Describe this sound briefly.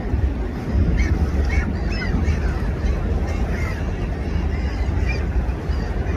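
Gulls calling in flight.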